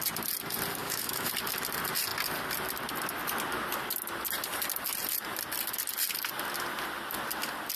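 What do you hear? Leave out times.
Plastic packaging crinkling and rustling as it is handled and torn open by hand, in dense, irregular crackles.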